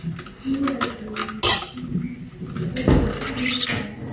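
Metal wire scraping and clicking in the barrel of a .177 air rifle as it is pushed through to clear a jammed pellet. There is a sharp scrape about one and a half seconds in, and a longer, louder run of scraping from about three seconds in.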